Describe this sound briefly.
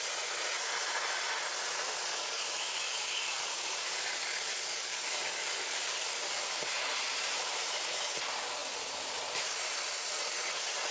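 Handheld plasma cutter cutting through steel sheet.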